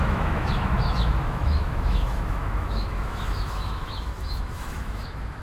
stolzembourg, church, bell, street
At the old church from 1761 of Stolzembourg. The church bell and passing traffic on the nearby road.
It's half past nine on a mellow summer morning.
Stolzembourg, Kirche, Glocke, Straße
Bei der alten Kirche aus dem Jahr 1761 in Stolzemburg. Die Kirchenglocke und Verkehrsgeräusche von der nahe gelegenen Straße. Es ist halb zehn an einem freundlichen Sommermorgen.
Stolzembourg, église, cloches, rue
A la vieille église de Stolzembourg, construite en 1761. La cloche de l’église et le trafic sur la route proche.
Il est 9h30, un doux matin d’été.
Project - Klangraum Our - topographic field recordings, sound objects and social ambiences